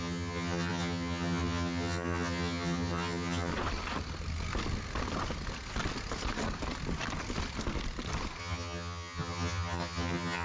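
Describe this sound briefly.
2021 Giant Reign Advanced Pro 29 full-suspension mountain bike rolling down a rocky dirt trail. Its tyres crunch over soil and stones under a low rumble.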